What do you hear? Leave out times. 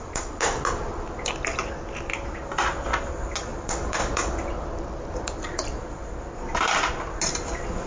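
Eggs being cracked into a ceramic bowl and the shells set down on a plate, with a metal spoon clinking in the bowl: scattered sharp taps and clicks of eggshell, china and metal.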